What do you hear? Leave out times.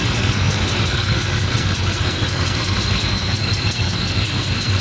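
Homemade single-cylinder model steam engine running steadily on a compressed-air line, its flywheel turning fast: an even, rapid mechanical clatter with a steady hum beneath.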